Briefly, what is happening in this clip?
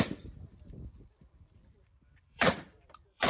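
Six sharp pistol shots fired during a practical shooting stage.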